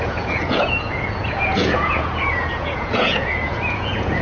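Birds chirping faintly. Three short, sharp noises come about a second apart; the middle one is the loudest.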